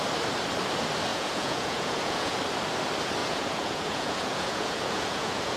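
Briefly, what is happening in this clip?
River rapids rushing over rock in a steady, full rush of water, broken by three momentary gaps.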